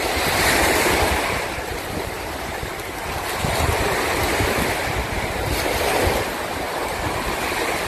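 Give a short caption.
Small waves breaking and washing up on a sandy shore.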